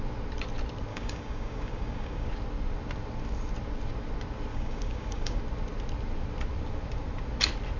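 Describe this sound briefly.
Scattered sharp clicks and light knocks from handling a MacBook Air and plugging a USB cable into it, about half a dozen at irregular times, over a steady low hum.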